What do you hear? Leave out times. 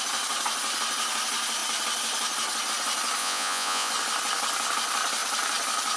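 Polish school model steam engine running steadily, driving a small generator through an O-ring cord belt, with a continuous even mechanical running sound.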